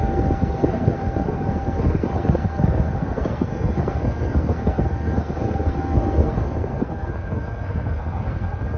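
Ferry engine drone with a steady machinery whine, one tone of which stops about two-thirds of the way through, under wind buffeting the microphone on the open deck.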